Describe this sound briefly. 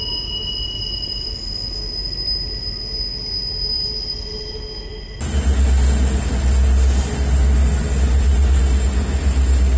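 Steel wheels of freight cars squealing against the rail on a sharp curve, several steady high-pitched tones over the low rumble of the rolling train.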